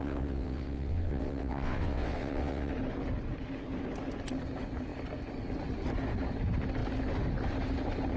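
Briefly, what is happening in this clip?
Giant Fathom hardtail mountain bike riding fast over dry dirt and gravel singletrack: the knobby tyres rolling with a steady rumble and a low hum, and small jolts and rattles as the unsuspended rear end goes over loose rock, picked up close from a chest-mounted camera.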